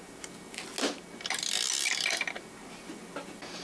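Hand wrenches tightening the steel front axle nuts on a go-kart wheel assembly: a sharp metal clink about a second in, then a quick run of metallic clicking and rattling for about a second.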